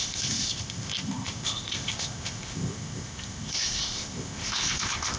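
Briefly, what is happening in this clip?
LEGO bricks being handled and snapped together: faint scattered plastic clicks with brief rustling and scraping of pieces.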